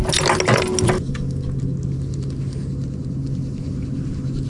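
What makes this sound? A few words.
boat deck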